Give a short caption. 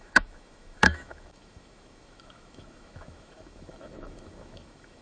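Speargun handled underwater.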